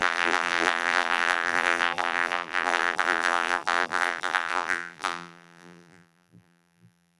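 Audience clapping in applause, a dense patter of many hands that fades out about five and a half seconds in.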